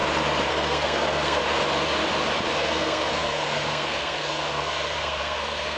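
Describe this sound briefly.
Indian Railways passenger coaches rolling past close by, their wheels running on the rails in a steady rumble.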